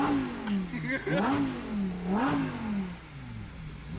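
Lamborghini Huracán's naturally aspirated V10 revving, heard from inside the cabin: the engine note climbs and falls back three times, and starts climbing again right at the end.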